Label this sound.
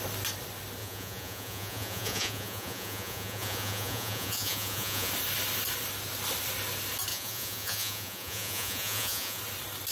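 stir-frying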